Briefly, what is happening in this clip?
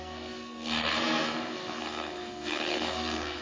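Radio-controlled 700-size Goblin helicopter in flight: a steady rotor and drive whine that shifts a little in pitch.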